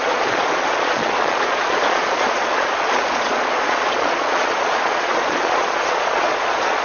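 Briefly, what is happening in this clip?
Shallow river water flowing steadily, a continuous rushing sound that stays even throughout.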